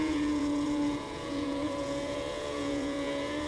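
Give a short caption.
Suzuki GSX-R inline-four engine heard from on board at track speed.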